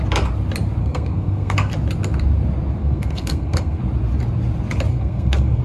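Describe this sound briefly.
Chrome vanadium steel combination wrench clicking against a car battery terminal nut as it is loosened to disconnect the battery.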